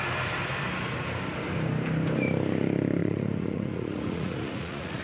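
A motor vehicle's engine running close by, swelling louder about two seconds in and easing off again about a second and a half later, as a vehicle passing.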